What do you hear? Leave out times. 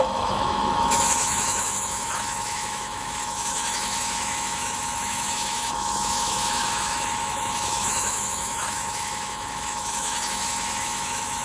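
Sandpaper rubbing on a bamboo blank spinning on a wood lathe.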